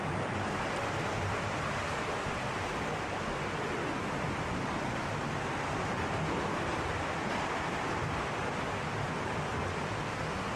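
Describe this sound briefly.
Steady splashing and bubbling of heavily aerated water in concrete koi holding tanks, an even rush of water with no breaks.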